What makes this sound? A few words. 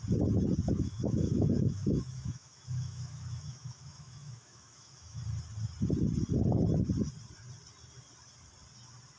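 knife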